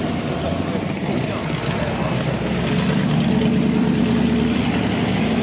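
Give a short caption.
A string of motorcycles riding past one after another, their engines running and revving.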